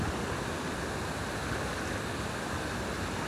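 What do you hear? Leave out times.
Steady rushing of a shallow stream running over stones at a weir.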